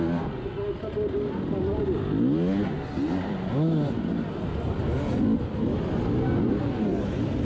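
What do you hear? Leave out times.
Two-stroke enduro motorcycle engine heard close up, revving up and down without pause as the bike is ridden hard over rocks.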